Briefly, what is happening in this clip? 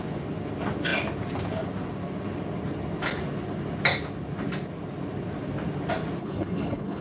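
Indesit IDC8T3 8 kg condenser tumble dryer running mid-cycle: a steady motor and drum hum, with irregular sharp clicks and knocks from the load tumbling in the drum.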